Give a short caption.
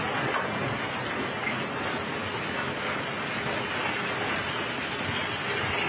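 Steady rain falling on the wet steel deck and ramp of a cobblestone barge, a dense even hiss with a rumble underneath.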